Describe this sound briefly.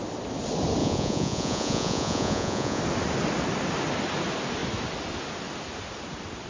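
Ocean surf on a beach.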